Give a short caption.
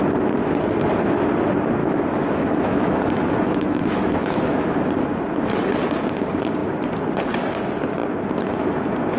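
Many fireworks and firecrackers going off at once across a city: an unbroken din of pops and bangs, with sharper individual bangs standing out now and then.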